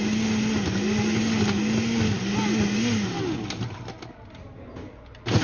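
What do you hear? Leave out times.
Countertop blender motor running on a thick frozen milkshake mix, its pitch sagging and recovering again and again as the mix loads the blades.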